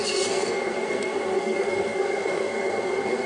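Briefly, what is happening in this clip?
Wet clay being pulled up on a spinning electric potter's wheel: hands and a sponge rubbing steadily on the wet clay wall during the first lift. Under it runs a steady high whine from the running wheel.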